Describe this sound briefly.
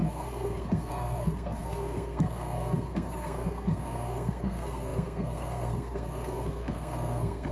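Electrolux LTC15 top-loading washing machine agitating its load.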